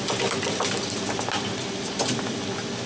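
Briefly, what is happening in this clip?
Greyhound gnawing and crunching a raw meaty bone: irregular cracks, clicks and short crunching bursts as it chews. A faint steady hum sits underneath.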